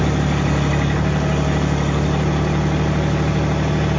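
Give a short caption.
Compact tractor's diesel engine running steadily.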